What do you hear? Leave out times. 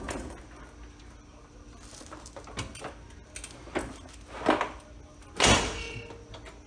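Scattered metal clinks and knocks from the car's lower frame member and hand tools as it is worked free.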